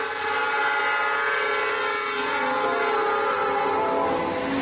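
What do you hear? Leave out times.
Norfolk Southern GE freight locomotive sounding its multi-tone horn chord while passing close by at speed.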